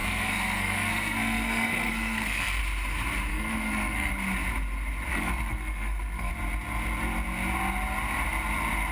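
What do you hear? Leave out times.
Caterham race car's engine heard onboard at full race pace.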